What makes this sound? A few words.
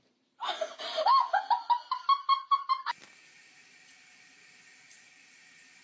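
faucet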